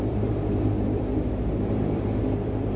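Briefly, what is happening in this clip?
Cabin sound of a De Havilland Dash 8-300's Pratt & Whitney PW123 turboprops at low power during taxi: a steady propeller drone with a deep hum and rumble.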